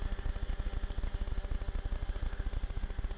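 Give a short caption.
Tricopter's electric motors and propellers buzzing steadily in flight, a hum with slightly wavering pitch, under a dense crackling rumble of wind buffeting the microphone.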